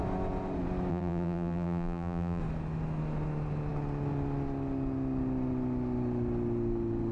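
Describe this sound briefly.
Honda CBR600RR inline-four through a Hotbodies Stinger slip-on exhaust, its engine note falling steadily as the bike slows.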